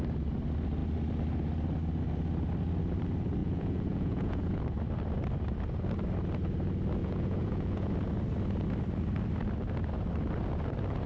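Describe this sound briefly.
Motorcycle engine running at a steady cruise, with wind buffeting the microphone.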